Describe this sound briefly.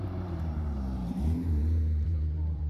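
A car engine running loud and close, its pitch slowly climbing and falling a few times.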